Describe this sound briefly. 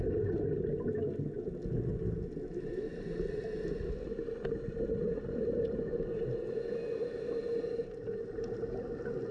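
Steady muffled underwater drone with low rumble, as picked up by an action camera in its waterproof housing while scuba diving.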